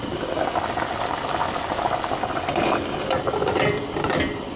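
Water with panela and sweet potatoes boiling in a covered pot with a glass lid, a steady bubbling with a few sharp clicks in the second half. The pot has just come to the boil on a high flame.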